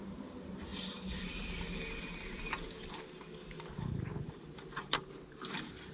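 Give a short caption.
Spinning reel cranked during a lure retrieve, its gears giving a faint ticking hiss.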